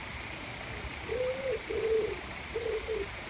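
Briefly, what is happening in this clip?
A pigeon cooing faintly.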